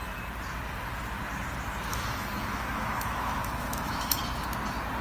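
A few light clicks of stainless steel Rolex watch bracelets being set down on a cloth-covered table, the sharpest about four seconds in, over a faint steady background hiss.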